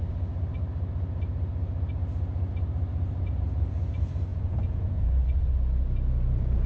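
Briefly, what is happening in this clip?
MAN TGX 470 truck's straight-six diesel heard from inside the cab.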